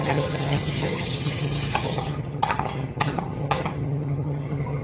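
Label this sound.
water tap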